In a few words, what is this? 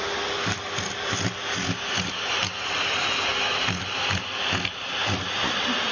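motor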